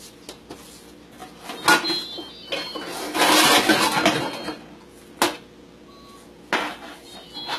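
Plates clattering against each other and the wire dishwasher rack as they are pulled out: a sharp clack about two seconds in, a longer rattle a second later, then two single knocks.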